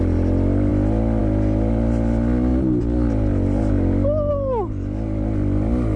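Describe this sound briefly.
Kawasaki KLX110L pit bike's small single-cylinder four-stroke engine running under throttle while it is ridden, the revs rising and falling.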